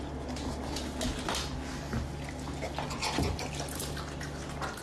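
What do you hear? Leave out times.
A Rottweiler licking at a lemon wedge.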